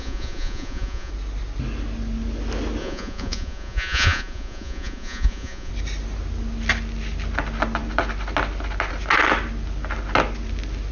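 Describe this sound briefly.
Small handling sounds of a 3D-printed plastic badge and paintbrush on a cardboard sheet.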